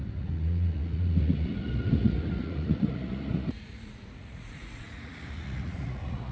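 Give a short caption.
City street traffic: a steady low rumble with several vehicles passing by, swelling and fading.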